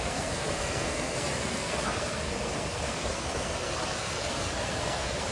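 Steady rushing outdoor noise with an uneven low rumble.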